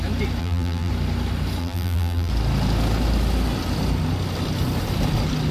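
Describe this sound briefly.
Lorry's diesel engine running, heard from inside the cab.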